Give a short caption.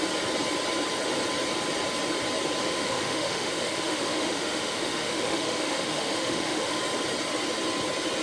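Steady hiss.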